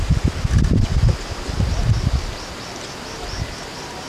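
Irregular low rumbling buffets of wind on the microphone, loudest in the first two and a half seconds and then dying away. Under it, faint high, evenly repeating insect chirps.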